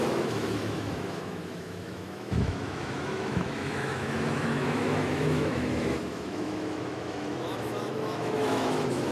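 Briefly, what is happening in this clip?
Street stock race cars running flat out on a dirt oval.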